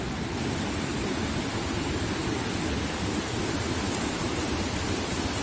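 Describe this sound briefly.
River water rushing and churning through the mill race beside the water wheels, a loud, steady rush that does not change.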